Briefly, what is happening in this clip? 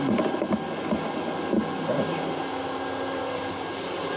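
Vacuum cleaner running with a steady hum, its hose nozzle knocking and scraping against a shelf and cables as it sucks up dirt.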